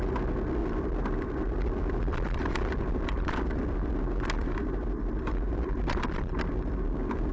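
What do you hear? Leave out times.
Wind buffeting the microphone of a camera on a moving bicycle, a loud steady low rumble, with scattered short clicks and rattles from the bike and its mount going over the road surface.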